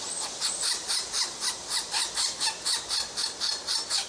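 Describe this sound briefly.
European green woodpecker nestlings begging from inside the nest hole.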